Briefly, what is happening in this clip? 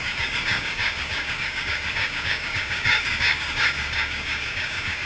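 French bulldog panting steadily in a fast, even rhythm, heard close up from a camera strapped to its back.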